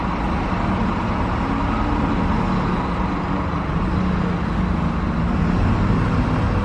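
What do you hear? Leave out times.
Steady road traffic noise.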